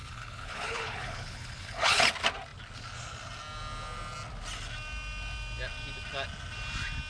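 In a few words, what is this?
RC crawler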